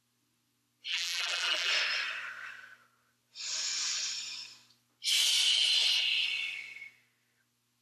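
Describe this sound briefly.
A woman's heavy, audible breathing in a steady rhythm, about nine breaths, longer louder ones alternating with shorter quieter ones, paced to lowering and lifting the legs in a core exercise.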